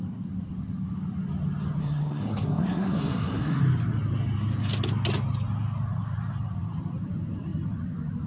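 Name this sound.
truck engine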